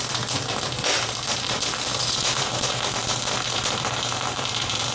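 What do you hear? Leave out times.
MIG welding arc turned up toward spray transfer, at about 32 volts and 375 on the wire feed with a long arc length on 75/25 gas.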